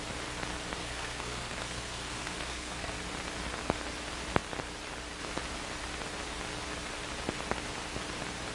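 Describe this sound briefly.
Steady hiss of an old film soundtrack with no programme sound on it, carrying a faint steady hum and scattered small clicks and pops.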